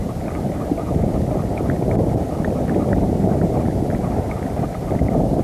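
Wind on the microphone over open sea, with the low wash of water around a small boat and faint scattered ticks. One sharp click comes near the end.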